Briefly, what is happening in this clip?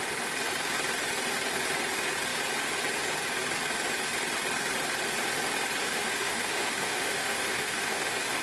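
Bell & Howell Filmo Picture Master 8mm film projector running steadily, its motor and film-transport mechanism making an even mechanical hum and whir as the film plays.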